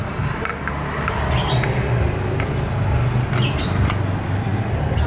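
Light metallic clicks and clinks of a motorcycle clutch pressure plate being handled and set onto the clutch basket and plates, a handful of scattered taps over a steady low hum.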